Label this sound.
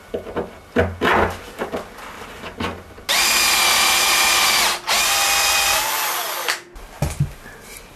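drill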